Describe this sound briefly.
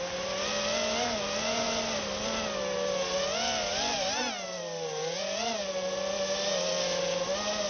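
Onboard sound of an X210 FPV racing quadcopter's four T-Motor F40 V2 2300KV brushless motors spinning DAL Cyclone propellers: a loud whine whose pitch rises and falls constantly with the throttle as it flies.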